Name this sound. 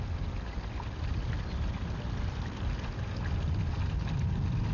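wind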